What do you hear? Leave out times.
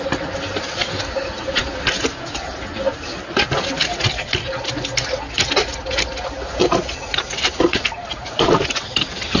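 Stiff cardboard model-kit pieces being handled: irregular clicks, taps and light clatter as sheets and parts are shuffled on a wooden table and small pieces are pressed together.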